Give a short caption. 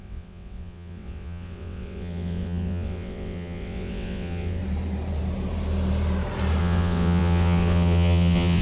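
Motor vehicles passing on a rain-wet road.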